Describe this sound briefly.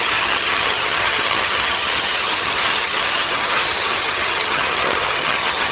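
A hand-held chisel cutting wood on a spinning belt-driven lathe while turning a wooden rolling pin: a steady, continuous scraping of the tool peeling shavings off the wood.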